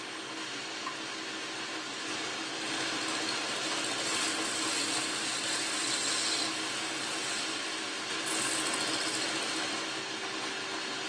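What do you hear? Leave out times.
Boxford lathe running with a steady hum while it turns a small aluminium part.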